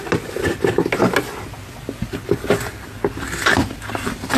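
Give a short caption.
Plastic housing of an electric multi-cooker being handled and lifted apart: irregular clicks, knocks and short rubbing sounds of plastic parts.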